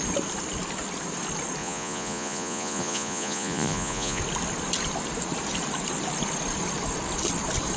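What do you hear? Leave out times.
Shallow stream water flowing and trickling steadily, close to the microphone, with a few brief knocks.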